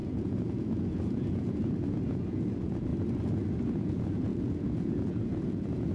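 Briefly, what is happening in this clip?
Steady low roar of a Ryanair Boeing 737-800's jet engines and rushing air, heard inside the passenger cabin as the airliner climbs after take-off.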